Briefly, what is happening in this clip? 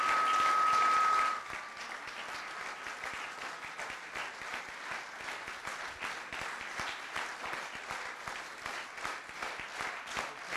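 Audience applauding.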